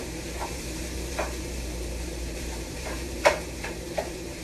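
Fried rice sizzling in a frying pan as it is stirred, with a few sharp clicks and scrapes of the utensil against the pan, the loudest about three and a half seconds in.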